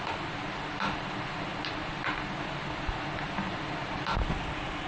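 Steel spoon stirring thick homemade lemon dish-wash liquid in a glass bowl, clinking against the glass about six times at irregular intervals.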